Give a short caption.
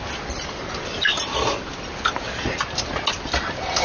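Scattered light clinks and taps of metal bowls, cups and spoons being handled during a meal.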